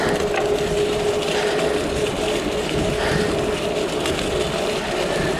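Bicycle riding along a paved path: a steady rumble of wind and tyre noise, with a few light clicks and rattles from the bike.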